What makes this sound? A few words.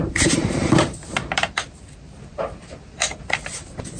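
angle grinder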